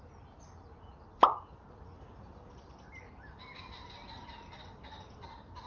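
A single short, sharp pop about one and a half seconds in, over a faint steady hiss with faint bird chirps in the background.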